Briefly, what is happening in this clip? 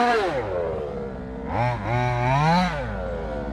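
Small gas two-stroke engine of a 1/5-scale HPI Baja 5SC RC truck, a big-bore engine breathing through a silenced side-pipe exhaust, revving up and dropping back over and over as the truck drives.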